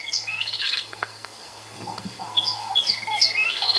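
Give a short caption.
Birds calling: repeated high, quick falling chirps in short phrases over a lower note repeated at an even pace.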